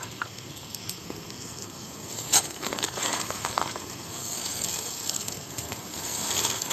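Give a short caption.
Crickets and other night insects chirring steadily.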